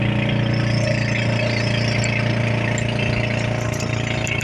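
A small outrigger boat's engine idling steadily, a low even hum. A few faint clicks come near the end.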